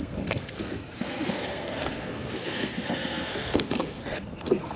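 Choppy water lapping and slapping against a plastic fishing kayak's hull, with wind on the microphone and a few light knocks.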